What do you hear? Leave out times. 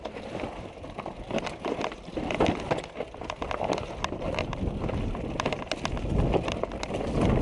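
Orbea mountain bike descending a rocky trail: tyres and bike clatter over the rocks in a constant, irregular stream of knocks and rattles, with a few louder strikes.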